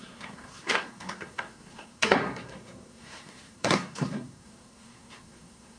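A series of knocks and thuds. Sharp ones come about half a second in, two seconds in and three and a half seconds in, with smaller clicks between them. The middle knock is the loudest and rings briefly after it.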